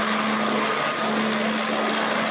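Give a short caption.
Bell 47G2 helicopter, with its 260 HP Lycoming piston engine and main rotor, hovering low and turning in place.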